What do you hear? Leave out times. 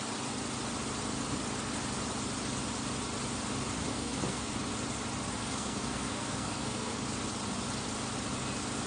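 Engine of the Tuula II, a wooden passenger water bus, running steadily.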